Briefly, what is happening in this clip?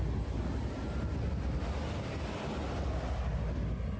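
Heavy highway traffic: trucks and cars passing in a loud, steady rumble of engines and tyres.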